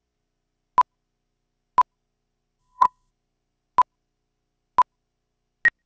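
Countdown leader beeps: five short beeps of the same steady tone, one a second, starting about half a second in, then a shorter, higher beep near the end, counting down to the start of the spot.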